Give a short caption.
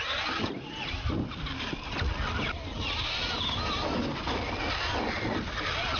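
Radio-controlled monster trucks' motors whining up and down in pitch as they are throttled, with tyres scrabbling on dirt.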